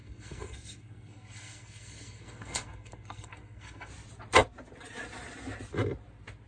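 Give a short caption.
Metal parts and tools handled while the motor of a Metabo MFE 40 wall chaser is dismantled on a workbench: a few sharp clinks and knocks and stretches of scraping and rubbing, over a steady low hum.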